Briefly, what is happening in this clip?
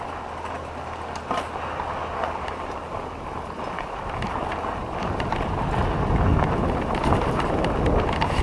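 Mountain bike rolling over a loose, stony dirt trail.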